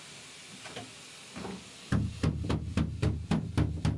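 A steady hiss, then, about two seconds in, rapid, regular knocking or banging begins, about four blows a second.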